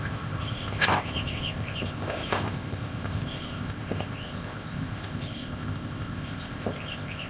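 Outdoor insect chorus: a high, steady shrill that swells and drops a few times, with scattered short high chirps and a couple of soft clicks.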